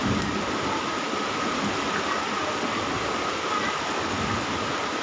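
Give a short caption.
Heavy rain pouring steadily onto a flooded tiled courtyard, with water splashing and running across the tiles.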